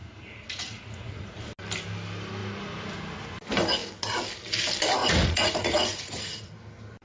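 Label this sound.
spices in pan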